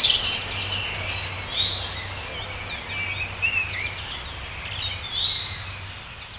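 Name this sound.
birdsong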